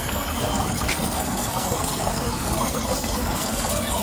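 Water from a stone fountain trickling and splashing into its stone basin, a steady, even splashing.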